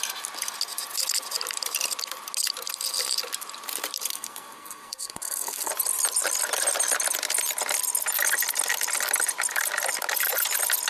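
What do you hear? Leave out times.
Mortar work.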